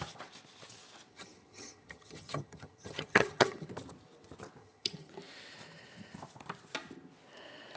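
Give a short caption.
Sheets of paper rustling and a book being handled on a wooden lectern close to a microphone.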